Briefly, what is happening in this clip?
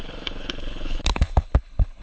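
Enduro dirt bike engine running on a trail ride.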